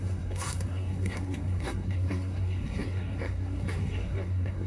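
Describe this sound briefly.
Close-up eating sounds: wet mouth clicks and chewing of rice eaten by hand.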